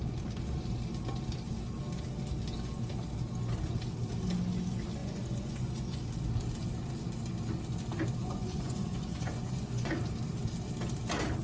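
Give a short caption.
Sausages sizzling in a frying pan, a steady hiss, with scattered clicks and scrapes of a silicone spatula against a small pan as a garlic-herb mixture is spread onto bread slices.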